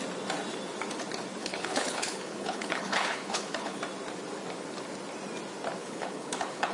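Thin plastic packaging tray crackling and clicking in irregular bursts as it is handled and flexed, over a steady background hum.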